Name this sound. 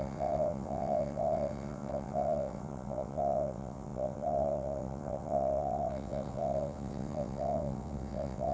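dove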